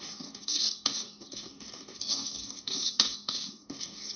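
Wire whisk stirred by hand through cake batter in a stainless steel bowl: repeated swishing strokes with light clinks of the wires against the steel.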